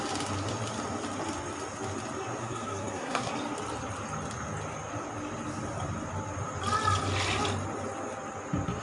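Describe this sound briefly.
Water poured from a bottle into a hot pan of fried masala and meatballs.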